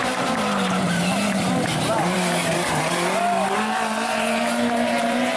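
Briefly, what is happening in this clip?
Rally car engine taking a tight hairpin on a hillclimb.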